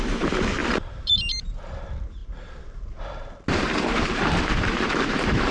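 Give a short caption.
Wind buffeting the camera microphone over the rumble of a mountain bike rolling along a snowy forest road.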